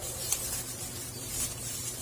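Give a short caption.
Clear plastic bag crinkling and rustling in irregular bursts as hands work a mini flexible-leg tripod out of it.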